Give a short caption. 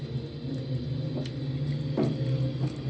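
Silicone spatula stirring and pushing raw chicken pieces around a non-stick frying pan in melted butter: soft wet squishing.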